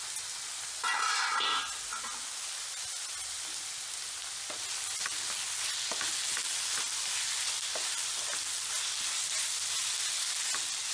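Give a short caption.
Onions and tomatoes sizzling in a frying pan, with scattered clicks of stirring.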